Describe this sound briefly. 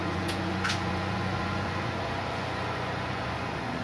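Steady hum of marine diesel engines running in a tugboat's engine room.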